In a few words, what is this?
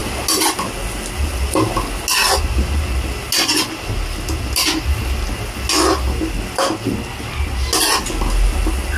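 ladle and wok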